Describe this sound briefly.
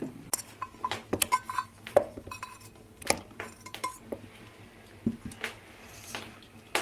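Metal dishes clinking and knocking against a metal pot as cubed butter is scraped in, with scattered sharp taps and a few short metallic rings.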